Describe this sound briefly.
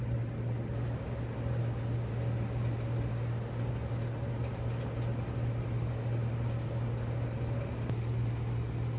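1984 Day & Night 541D heat pump outdoor unit running in heat mode: a steady low electrical hum under the rush of the condenser fan's air.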